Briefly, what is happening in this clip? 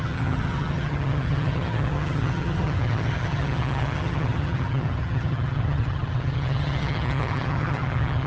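Suzuki GSX-R sport motorcycle engine running steadily at low revs, while other traffic passes.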